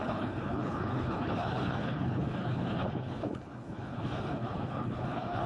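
CN freight train rolling through a grade crossing at a distance: a steady rumble of freight cars on the rails, with wind on the microphone. The sound dips briefly about three and a half seconds in.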